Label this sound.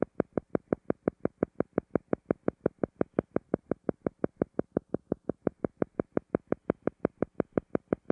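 pulsed tone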